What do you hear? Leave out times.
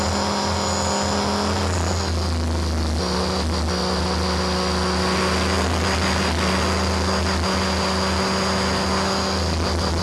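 Align T-Rex 550 radio-controlled helicopter heard from its own onboard camera in flight.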